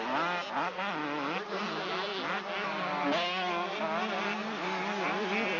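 Two-stroke motocross bike engines racing, their pitch rising and falling quickly and over and over as the throttle is worked.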